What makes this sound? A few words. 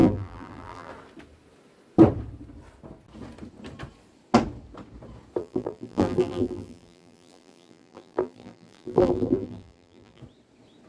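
wood knocking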